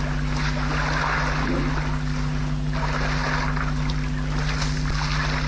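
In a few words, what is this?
microphone hum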